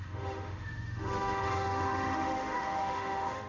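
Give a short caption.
A CSX freight train's diesel locomotive air horn sounds a series of long and short blasts, a chord of several tones, as the train approaches a grade crossing. The blasts grow louder over a steady low rumble from the locomotives' engines.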